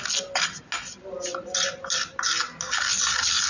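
A spoon stirring plaster of Paris powder and water into a paste in a plastic bowl, with irregular scraping strokes.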